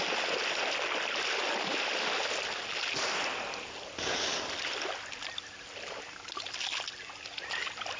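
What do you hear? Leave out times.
Hippopotamus wading and rolling over in shallow water.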